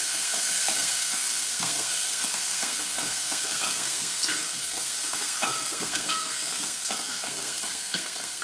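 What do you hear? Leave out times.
Ground onion-tomato masala paste sizzling in oil in a nonstick pot as it is stirred and scraped with a spatula, with a few light clicks of the spatula against the pot. The sizzle slowly dies down.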